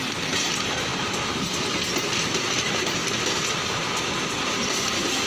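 Sealdah suburban electric local train (EMU) rolling past along the platform. It makes a loud, steady rumble, with faint repeated clicks from the wheels passing over the rail joints.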